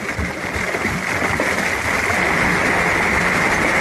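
Water splashing and pouring as a sunken motorcycle is hauled up out of a lake, water cascading off it; the rush grows louder about halfway through.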